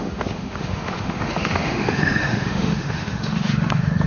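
Footsteps on a paved road, heard as irregular light clicks, while a motorcycle's engine hum grows louder in the second half as it approaches.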